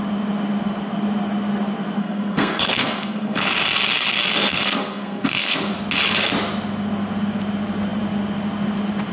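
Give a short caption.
Wire-feed welding arc laying four short tack welds on a steel bumper bracket.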